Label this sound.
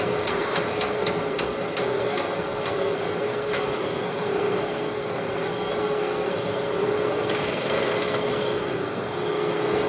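welding machine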